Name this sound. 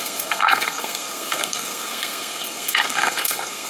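chili handling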